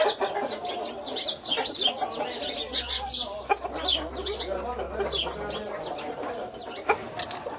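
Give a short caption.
Chickens clucking.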